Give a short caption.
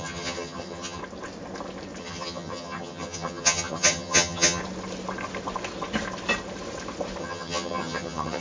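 A plastic spoon stirring and pushing dry rotini pasta down into boiling soup in a Ninja Foodi's inner pot: scattered scrapes and clicks against the pot.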